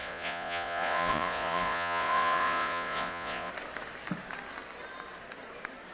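Audience applauding, with scattered voices from the crowd. The clapping swells about half a second in and fades toward the end.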